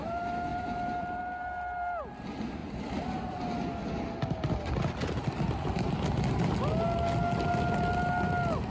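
Stadium pyrotechnics: long steady whistles from rising fireworks, about four, each dropping in pitch as it ends, over crowd noise. From about halfway a dense crackle of bangs comes in and the sound grows louder.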